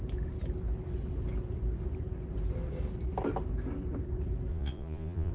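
Low steady background hum with a faint steady tone running through it, and one brief sharp sound about three and a half seconds in.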